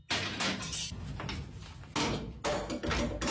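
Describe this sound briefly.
A cloth being scrubbed in quick back-and-forth strokes over the enamel top of a gas hob, with knocks and bumps as the hand works around the burner bases.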